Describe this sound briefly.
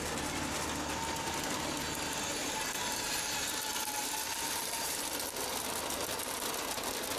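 ACE Trains O gauge model train running on the layout: a steady mechanical running noise with fine rapid clicking of wheels on the track and a constant whine.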